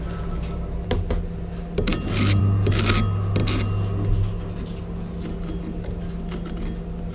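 Thin steel pointer tapping and scraping on a rusty steel hammer head: scattered small metallic clicks, with a cluster of scrapes and taps that ring faintly about two to four seconds in, over a steady low hum.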